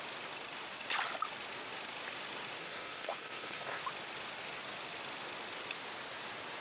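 Steady high-pitched drone of insects, with a few faint short chirps a second or so in and again around two and a half to three and a half seconds in.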